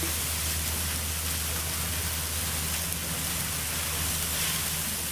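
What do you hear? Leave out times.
Food sizzling in hot oil on a commercial wok range, over a steady low roar from the gas burners and hood.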